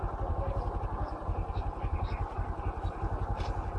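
A small engine idling with a steady, rapid low throb.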